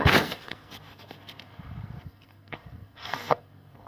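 A person coughs once, loud and noisy, just after the start, then gives a second, shorter breathy burst about three seconds in.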